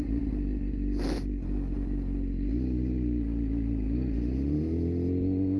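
BMW S1000RR inline-four with a full aftermarket Silmoto exhaust, running at low speed. The engine note wavers a little midway, then rises as the throttle is opened near the end. A brief hiss comes about a second in.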